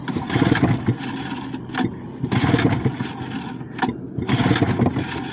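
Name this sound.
outboard engine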